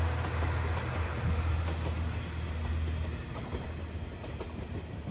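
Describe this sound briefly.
Seto-Ohashi Line Anpanman Torokko diesel train passing.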